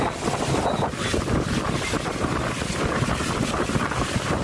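Steady rush of wind buffeting the microphone and water streaming past the hull of a motorboat under way.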